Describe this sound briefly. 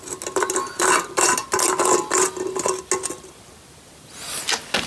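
Aluminium drink cans being handled and set down on a concrete floor.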